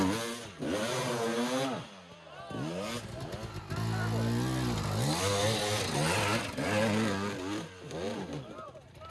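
Enduro dirt bikes revving hard in bursts as they claw up a muddy, rutted climb, one passing close at first and others coming up behind. The engine pitch rises and falls with each blip of the throttle, with quieter lulls about two and a half seconds in and near the end.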